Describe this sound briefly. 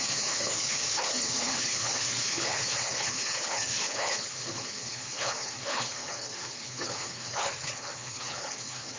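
Onions, green chillies and ground spices sizzling in hot oil in a pot as they are fried for a curry base, stirred with a wooden spatula.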